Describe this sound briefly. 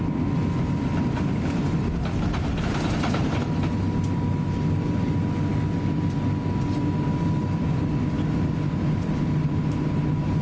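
Cabin noise of an Airbus A350-900 taxiing: a steady low rumble from its Rolls-Royce Trent XWB engines at taxi power and the rolling airframe.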